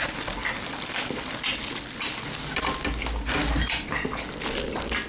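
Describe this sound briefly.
Close-up eating sounds of soy-sauce-marinated raw shrimp: wet chewing, sucking and smacking, with the rustle of plastic gloves peeling the shells and scattered sharp clicks and clinks against the dish.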